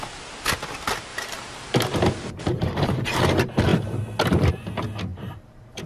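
Videocassette recorder mechanism loading and starting a tape: a run of clicks and clunks, over a hiss for the first couple of seconds, with a short rising whine near the end.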